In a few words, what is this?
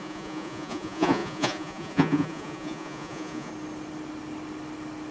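machinery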